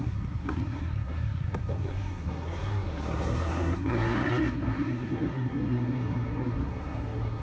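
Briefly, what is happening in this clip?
A car's engine revving hard, its pitch rising and falling.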